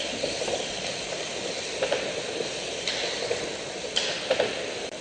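Steady background noise of an indoor velodrome, with a few brief faint sounds about two, four and four and a half seconds in.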